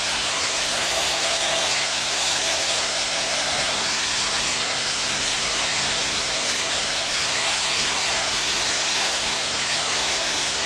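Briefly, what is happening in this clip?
Continuous loud hissing of the spark-spewing fountains driving a Maltese ground-firework wheel as it turns, steady with no bangs.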